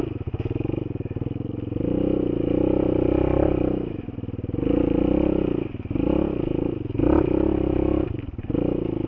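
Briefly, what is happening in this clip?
Enduro dirt bike's engine running under load, its revs surging up and down in short bursts with the throttle.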